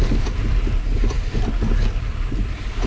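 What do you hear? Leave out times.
Wind buffeting the microphone with a steady low rumble, over the gritty crunch of mountain-bike tyres rolling on a gravel path.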